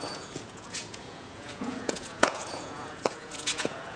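Several sharp knocks and clicks at irregular moments, the loudest just past halfway and a quick cluster near the end.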